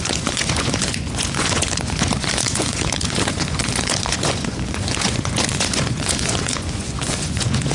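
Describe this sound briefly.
Plastic wrapping of a pack of Always Sensitive night sanitary pads crinkling as it is handled and rubbed by fingers.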